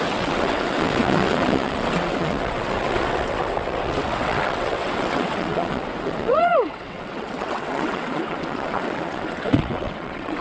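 Rushing whitewater of a class 2 rapid around a kayak, with wind buffeting the microphone. A short rising-and-falling whoop cuts through about two-thirds of the way in.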